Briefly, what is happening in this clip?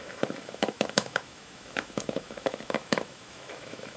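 Fingers and long fingernails raking across the plastic ball-tipped pins of a paddle hair brush: an irregular stream of quick clicks and scratchy rustles as the pins flick back.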